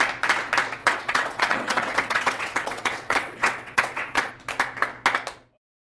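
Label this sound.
applause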